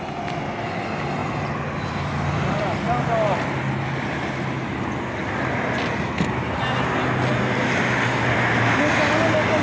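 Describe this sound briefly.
Steady road traffic noise.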